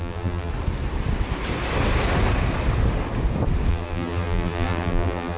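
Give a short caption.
Sea surf breaking and washing over rocks.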